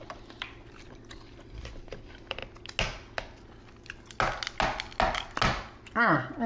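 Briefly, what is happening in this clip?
Close-up eating sounds: faint chewing and mouth clicks.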